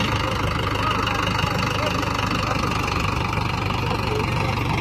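Mahindra 475 DI XP Plus tractor's three-cylinder diesel engine running steadily at a low, even speed.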